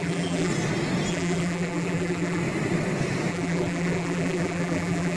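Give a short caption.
Steady cabin noise of a Boeing 747 on final approach: engine and airflow sound heard from inside the passenger cabin, deepest in the low range and unchanging in level.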